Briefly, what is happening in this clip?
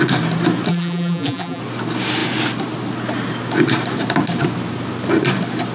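Scattered light clicks and taps from knitting stitches off a knitting loom: the loom hook and fingers knocking against its plastic pegs, at an uneven pace.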